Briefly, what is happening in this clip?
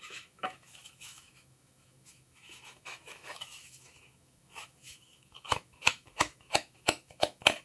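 Hands handling and sliding sheets of mat board and corrugated cardboard on a table: rustling and scraping.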